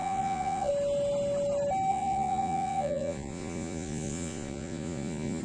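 Railway level-crossing warning siren sounding a two-tone alternating signal, high and low notes about a second each. It cuts off about three seconds in, once the train has cleared the crossing, leaving a steady low rumble.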